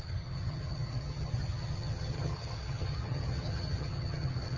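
Steady low rumble of a sportfishing boat's engine running, with a faint steady high whine over it.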